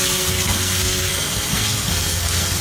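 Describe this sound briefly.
Chicken liver sizzling as it fries in a pan, stirred with a wooden spatula that clicks and scrapes against the pan again and again.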